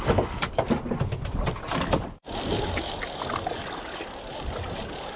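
Wind buffeting the microphone and water slapping against a small boat's hull, with handling knocks and clicks through the first two seconds or so. The sound cuts out for an instant about two and a half seconds in, then goes on as a steady rush of wind and water.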